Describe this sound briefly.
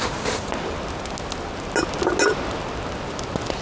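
Metal cookware clinking as a cast iron pot and its wire bail handle are handled: scattered single knocks.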